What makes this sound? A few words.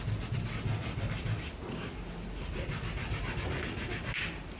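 eraser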